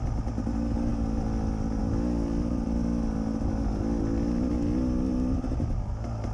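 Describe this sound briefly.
Enduro motorcycle engine heard up close from on board, revving up and down with the throttle as the bike rides a trail.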